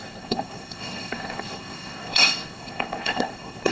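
Tableware at a meal: small clicks and one sharp, ringing clink about two seconds in, over a steady low hum.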